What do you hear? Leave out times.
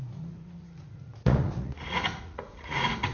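Hand chisel paring a curved cutout in a pale wood block.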